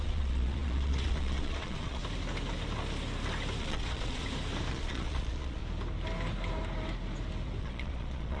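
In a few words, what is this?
jeep engine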